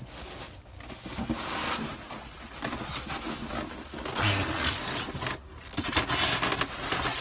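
Polystyrene foam shipping box being worked open by hand: the foam lid scrapes and squeaks against the box, with rustling and tearing noises in irregular bursts.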